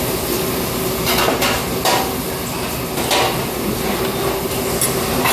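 Metal chopsticks and spoon clinking against a soup bowl during a meal: a few short knocks, the loudest about one and a half seconds in, over a steady low hum.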